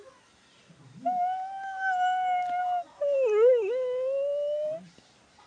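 A boy wailing: two long, drawn-out, high-pitched cries, the second wavering and dipping in the middle before rising again.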